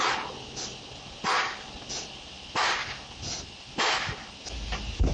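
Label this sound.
breathing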